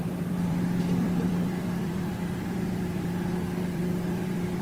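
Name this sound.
room hum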